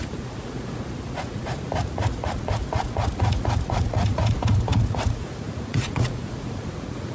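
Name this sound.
paintbrush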